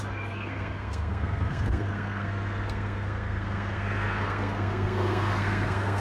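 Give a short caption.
Outdoor urban ambience: a steady low hum under an even background noise.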